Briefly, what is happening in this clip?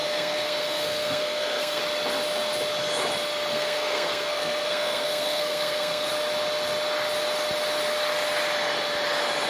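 Shop-vac running steadily with a constant whine, sucking sand from between dahlia tubers in a storage box.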